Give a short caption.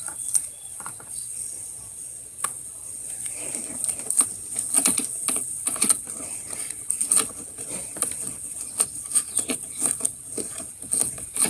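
Hand screwdriver working the mounting screws of a Predator 3500 inverter generator's ignition control module: a string of small, sharp metal clicks and ticks at uneven spacing.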